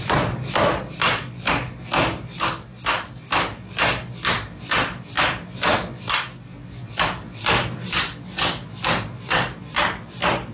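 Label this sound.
hammer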